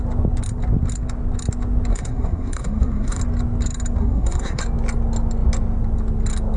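Socket ratchet clicking in short, uneven runs as it is worked back and forth on a bolt, over a steady low hum.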